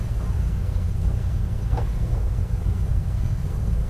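A steady low rumble and hum, with a faint brief sound about two seconds in.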